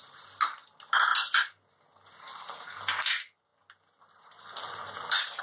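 Wooden spatula stirring chopped vegetables in a non-stick frying pan, with irregular scrapes and knocks against the pan. The loudest strokes come about one and three seconds in.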